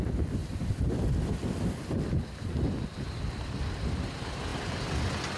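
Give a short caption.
Light truck driving slowly past on a rough gravel road, its engine and tyres rumbling unevenly over the ruts.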